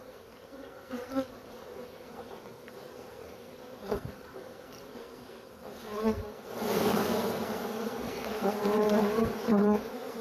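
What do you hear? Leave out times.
Honeybees buzzing in a steady hum over an open hive as a bee-covered honey frame is lifted out.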